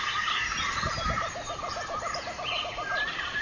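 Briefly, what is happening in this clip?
A chorus of many forest birds calling and singing at once, with chirps, whistles and trills overlapping continuously.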